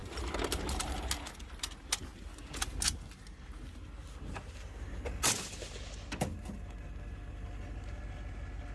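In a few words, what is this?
gunshots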